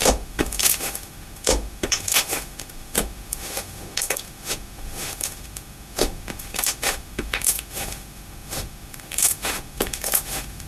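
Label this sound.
slime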